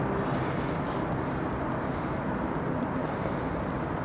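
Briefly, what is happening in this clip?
Steady outdoor background noise, like distant road traffic.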